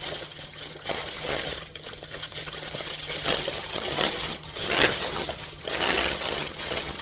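Clear plastic bag crinkling as hands slide a diamond painting kit's paper instruction sheet out of it. The crinkling is uneven, with louder crackles about three and a half and five seconds in.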